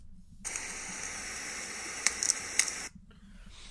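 Trail camera recording played back through computer speakers: a loud, hissy crunching of something large moving through snow, starting about half a second in and cutting off about three seconds in. Near the end come a few sharp cracks, taken for a tree branch breaking or something creaking.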